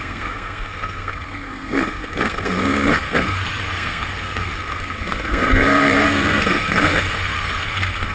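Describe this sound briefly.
KTM dirt bike engine, heard muffled through a helmet-mounted GoPro, running on the trail with the throttle worked on and off.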